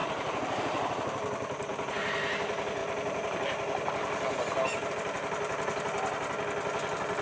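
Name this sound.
boat engine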